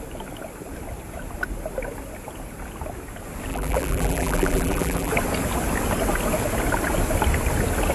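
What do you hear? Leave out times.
Mountain stream water rushing and splashing over rocks close to the microphone, below a partly frozen waterfall.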